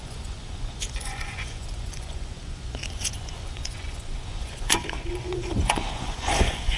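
Sharp clicks from the baitcasting reel and rod being worked through a cast, the loudest about five seconds in and another a second later. Between them the electric trolling motor gives a brief steady hum.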